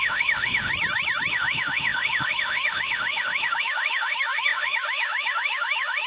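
A white horn-type house-alarm siren, wired in as the siren of an aftermarket Auto Shield car alarm, sounding a loud warbling wail that sweeps rapidly up and down several times a second, then cuts off suddenly near the end. The alarm has been triggered on purpose as a test.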